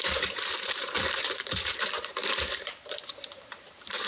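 Plastic bags of soft-plastic bass baits crinkling in irregular bursts as they are handled, with a brief lull about three seconds in.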